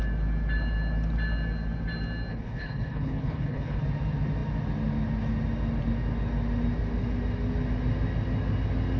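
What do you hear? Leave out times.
White Pass & Yukon Route EMD diesel locomotive pulling its train away.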